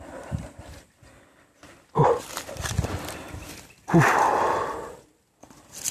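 A man's voice grunting "uh" twice, two seconds apart, each grunt trailing into a breathy exhale about a second long.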